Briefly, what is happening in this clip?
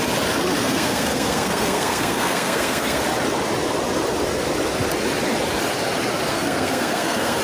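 Small mountain stream rushing over rocky cascades, a steady, even rush of white water.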